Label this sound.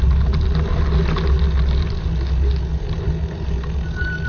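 wind noise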